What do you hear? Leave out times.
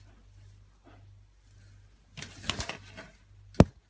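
A Gordon Setter pawing and snapping at a gnat on a tiled floor: a handful of sharp clicks and taps of claws and paws on the tile.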